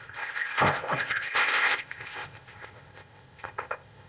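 Trading cards handled on a tabletop: a stack of cards sliding, rustling and being tapped down for about two seconds, then a few light clicks.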